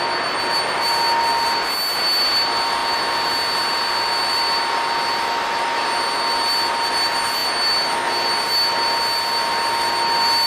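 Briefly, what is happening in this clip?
Steady, loud roar of a container ship's engine-room machinery, with two steady whining tones over it.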